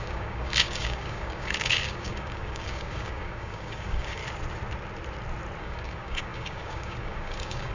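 Crisp gram-flour batter crust of fried beguni (eggplant fritters) crunching and crackling as fingers break the fritters apart. There are a few faint, scattered crunches, the clearest about a second and one and a half seconds in and smaller ones later. The crackle is the sign of a crisp crust.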